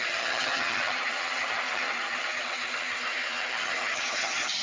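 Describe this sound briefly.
Pressure washer running steadily while its high-pressure jet blasts moss and grime off terracotta roof tiles: a constant machine drone under the hiss of the spray.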